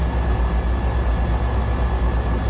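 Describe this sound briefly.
Cessna 208B Caravan's PT6A turboprop engine and propeller running steadily in flight: a constant deep drone with a steady high whine above it.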